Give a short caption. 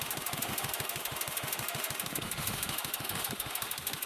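1948 Ariens rototiller's single-cylinder, air-cooled Wisconsin AHH engine idling with a steady, even exhaust beat, running smoothly.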